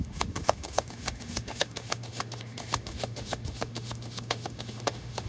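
A deck of reading cards being shuffled by hand, the cards slapping and snapping against each other in quick, irregular clicks, several a second.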